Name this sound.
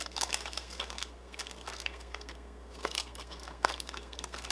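aluminium foil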